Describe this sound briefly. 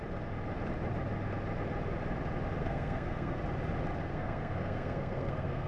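Kawasaki Versys 650 parallel-twin motorcycle engine running under way, under a heavy wash of wind and tyre noise over cobblestone paving.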